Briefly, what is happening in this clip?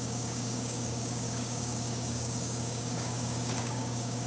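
Steady mechanical hum with an even hiss, like a ventilation fan or lighting hum.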